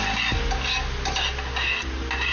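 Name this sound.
frying pan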